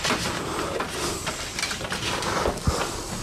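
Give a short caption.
Handling noises as a LAN patch cable is fed behind a TV and media cabinet: light rustling and small knocks.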